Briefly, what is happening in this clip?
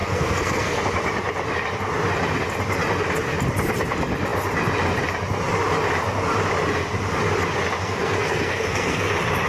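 A passenger train hauled by an electric locomotive passes close by at speed: a loud, steady rush of steel wheels on rail with repeated clacks over the rail joints.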